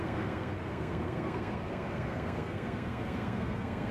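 Steady, loud mechanical drone of running machinery, with a faint steady hum in it.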